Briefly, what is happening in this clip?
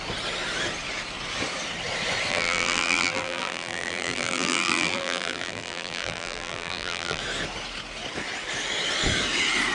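Electric radio-controlled racing cars running laps, their motors whining and tyres scrabbling as they accelerate and brake.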